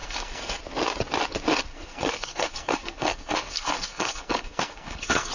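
Green-dyed crushed ice being chewed: a dense run of sharp, irregular crunches.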